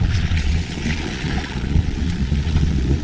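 Wind buffeting the microphone over a choppy sea, with waves splashing against the hull and bamboo outriggers of a small outrigger boat.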